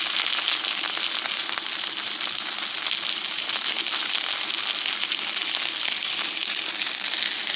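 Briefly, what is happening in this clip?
Food frying in a frying pan.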